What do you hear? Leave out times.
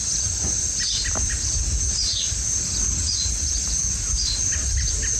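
A steady high chorus of evening insects.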